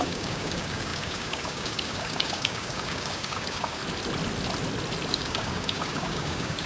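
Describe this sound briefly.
Heavy rain falling steadily in a thunderstorm, with rolls of thunder rumbling low under it.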